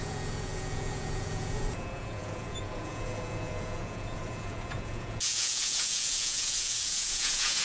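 The steady low hum of a John Deere combine harvester's engine, then, a little over halfway, a sudden loud steady hiss of a compressed-air wand blowing dust out of the header's radiator and cooler cores.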